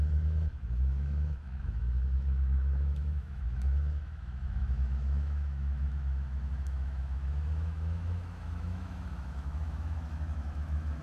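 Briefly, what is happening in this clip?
An off-road 4x4's engine pulls at low speed over rough ground. Its revs rise and fall again and again as it climbs and crawls.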